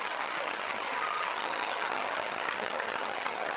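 Arena crowd applauding, a steady wash of clapping with some crowd voices mixed in.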